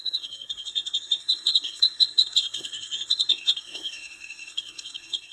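Mechanical singing-bird automaton warbling: rapid, continuous chirps whose pitch slides slowly down and back up again.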